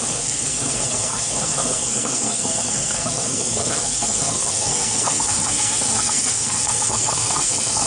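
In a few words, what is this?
frying pan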